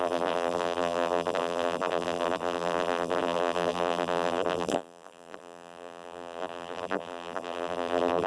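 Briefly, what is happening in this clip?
Heavy thunderstorm rain pouring steadily, a dense hiss scattered with the ticks of drops hitting surfaces.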